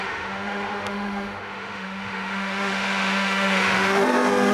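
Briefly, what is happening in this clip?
Race-prepared sprint cars' engines at full throttle, the pitch climbing through several gear changes.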